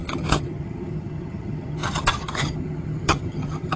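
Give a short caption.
Royal Winton china saucers clinking against each other and the tabletop as they are handled and turned over. Short, sharp, ringing clicks come in small clusters, over a steady low hum.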